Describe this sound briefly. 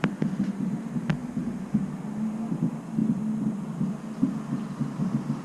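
Wind buffeting the microphone: a low, irregular, fluttering rumble.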